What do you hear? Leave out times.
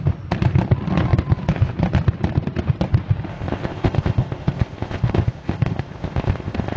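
Fireworks display.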